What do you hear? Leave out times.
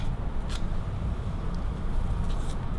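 Adhesive tape being handled and applied: a few short sharp snaps over a low steady room hum.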